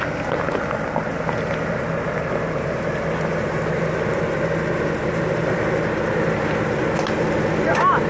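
Jeep Wrangler engine running at a low, steady idle as the Jeep crawls slowly forward over a rocky dirt trail, with a few sharp clicks of stones under the tyres. A short pitched sound that rises and falls cuts in about eight seconds in.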